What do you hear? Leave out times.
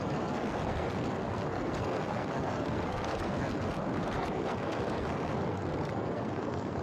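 Wind rushing over a phone microphone on a moving motorcycle.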